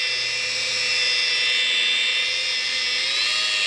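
DeWalt rotary polisher with a wool pad running steadily at low speed on car paint, a continuous electric-motor whine. About three seconds in, the whine rises in pitch and holds there as the speed is turned up.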